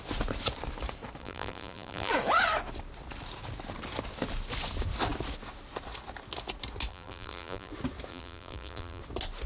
Packing a pillow in a backpack
Packing, Pillow, Backpack